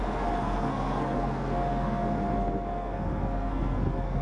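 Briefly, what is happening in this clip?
Class 175 diesel multiple unit standing with its Cummins diesel engines idling.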